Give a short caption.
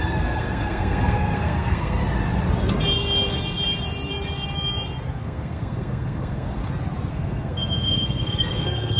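Street traffic noise: a steady low rumble of passing vehicles.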